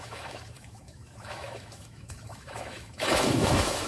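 A person diving into a river, hitting the water with one loud splash about three seconds in.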